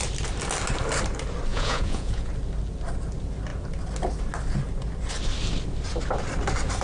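Pages of a hardcover picture book being opened and turned by hand: scattered soft paper rustles and light taps.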